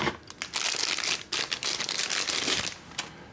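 Packaging crinkling and rustling in the hands, with a few sharp clicks, as a knife is taken out of its foam-lined case; the handling dies away near the end.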